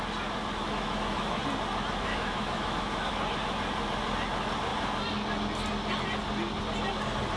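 Diesel engine of the NS 41 'Blauwe Engel' diesel-electric train idling at a standstill: a steady low hum, with people talking nearby.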